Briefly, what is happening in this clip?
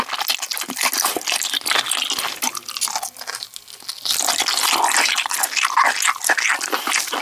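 Close-miked chewing and biting of a whole cooked octopus: dense wet mouth clicks and smacks.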